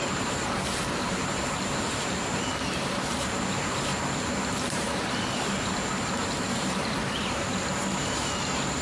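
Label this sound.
insect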